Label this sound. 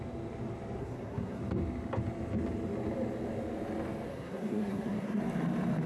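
model train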